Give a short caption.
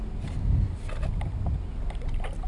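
Water sloshing and splashing around a hooked mullet being played near the surface, over a steady low rumble, with scattered sharp clicks and short splashy bursts.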